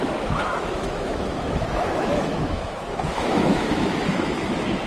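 Small waves washing in and over a shallow sandy shore, with wind on the microphone; one wash swells louder about three and a half seconds in.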